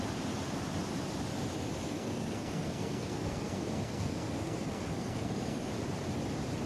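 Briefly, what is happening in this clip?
Waterfall pouring over a wide rock ledge into whitewater, with the fast river running on below it: a loud, steady rush of water.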